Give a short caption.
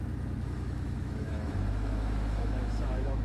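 Mini excavator's diesel engine running loud and steady while digging.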